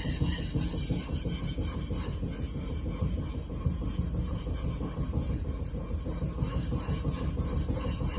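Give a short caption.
Takamura Chromax knife blade being stroked back and forth on a wet whetstone, a continuous scraping grind.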